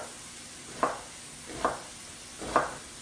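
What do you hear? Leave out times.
Kitchen knife chopping an onion on a wooden cutting board: about a dozen sharp knocks at an uneven pace. Sausage sizzles faintly in a skillet underneath.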